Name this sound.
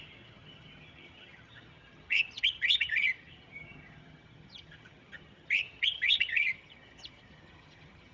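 bulbul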